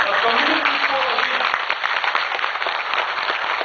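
Audience applauding, a dense steady clatter of many hands. A man's voice is briefly heard over it in the first second.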